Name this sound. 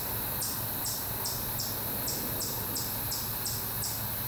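insects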